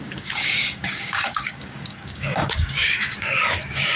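Ladle scooping stew in a slow cooker: soft wet sloshing and dripping, with a few utensil clicks and one sharper knock a little past halfway.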